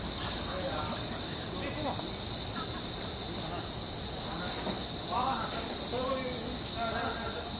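Crickets chirring steadily in a high, rapid pulse, with faint distant voices of players calling partway through. Near the end, one sharp thud of a football being kicked.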